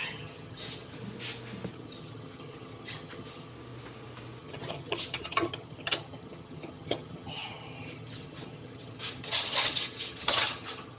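Scattered clicks and knocks of things being handled, with a louder burst of clattering about nine and a half seconds in, over a steady low hum.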